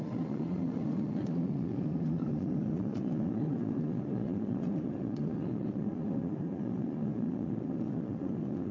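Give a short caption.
Steady low rumble of an Airbus A320's IAE V2500 engines, heard inside the passenger cabin as the aircraft taxis.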